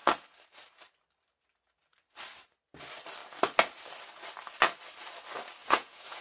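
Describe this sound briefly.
Snack packaging crinkling and rustling as it is handled, with several sharp crackles.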